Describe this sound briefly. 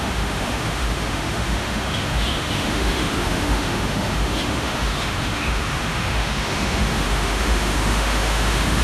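Steady rushing hiss of heavy rain and floodwater.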